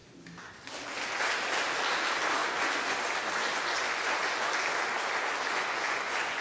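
Audience applauding, swelling in the first second and then holding steady.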